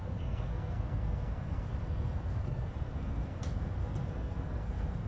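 Steady low rumbling background noise with a faint steady hum, and a few faint ticks near the end.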